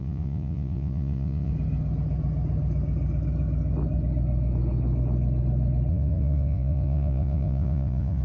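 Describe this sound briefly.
Car engine running steadily, slowly getting louder.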